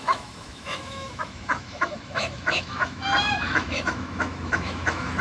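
Domestic ducks, Muscovy and mallard-type, giving a run of short calls, about three a second, with a longer call falling in pitch about three seconds in.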